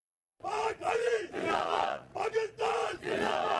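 A group of uniformed men shouting a slogan in unison, about six loud shouts in quick succession starting just under half a second in.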